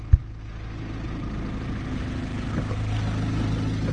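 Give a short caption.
Honda CRX Si engine idling steadily.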